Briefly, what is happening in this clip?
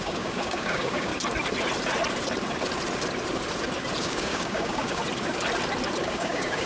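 Hot oil sizzling and bubbling steadily as food deep-fries in a pot.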